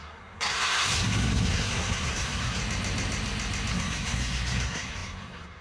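Chevrolet Silverado's 5.3 L V8 cranked over on the starter for about four seconds, coming in suddenly just after the start and dying away near the end. This is a crank test for in-cylinder pressure on misfiring cylinder 1.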